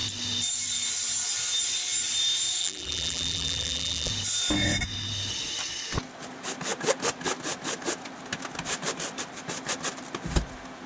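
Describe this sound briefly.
Vertical bandsaw cutting thin aluminum sheet.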